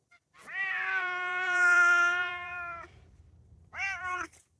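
Male Bengal-cross cat meowing: one long drawn-out yowl of about two and a half seconds that rises at the start and then holds steady, followed about a second later by a shorter meow. A brief burst of noise comes near the end.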